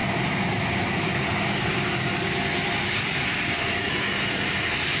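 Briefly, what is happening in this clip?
UV curing machine on a cabinet-door painting line running: a steady, constant machine hum over an even rushing noise from its conveyor and lamp section.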